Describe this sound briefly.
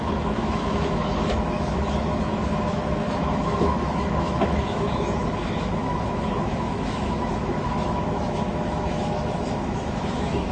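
Kawasaki C151 metro train heard from inside the car while cruising: a steady running rumble with a constant motor whine.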